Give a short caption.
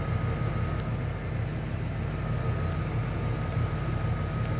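Ford Bronco engine idling steadily, heard close up in the open engine bay, with a faint steady high whine over the low engine note.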